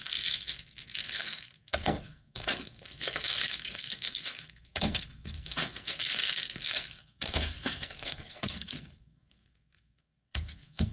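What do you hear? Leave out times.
Packaging on sealed trading-card boxes being torn and crinkled by hand, in repeated bursts of rustling and tearing.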